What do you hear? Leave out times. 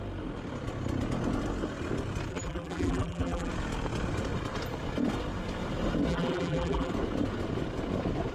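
KTM dirt bike engine revving, its pitch climbing and falling as the throttle is worked up a steep dirt hill.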